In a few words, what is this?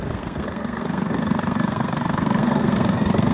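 outboard motor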